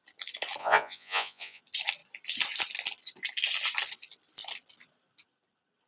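Foil wrapper of a Pokémon TCG Astral Radiance booster pack crinkling and tearing as it is ripped open by hand, in a run of crackles that stops about four and a half seconds in.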